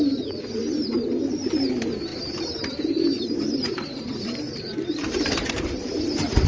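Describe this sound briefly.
A flock of domestic fancy pigeons cooing continuously, many low coos overlapping into a steady rolling murmur.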